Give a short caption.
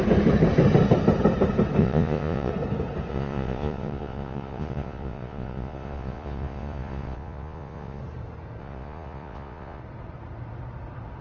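Metra express commuter train of stainless-steel bilevel coaches passing at speed, its wheels clattering rapidly over the rails.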